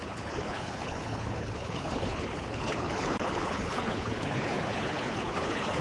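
Small waves washing and splashing steadily against the rocks at the water's edge.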